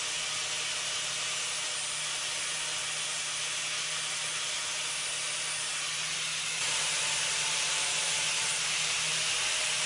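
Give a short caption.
Electric angle grinder grinding rust off a steel hitch plate down to bare metal for welding: a steady, gritty grinding noise with a high whine.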